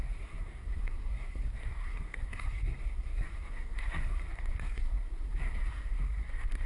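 A climber scrambling up bare limestone: hands and boots tap and scrape on the rock every second or so, over repeated hard breaths and a low rumble of wind on the microphone.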